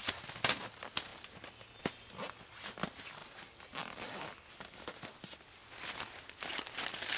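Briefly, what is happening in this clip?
Nylon fabric of a Snugpack Ionosphere one-person tent rustling and crinkling as it is handled, with scattered sharp clicks and the door zip being drawn open.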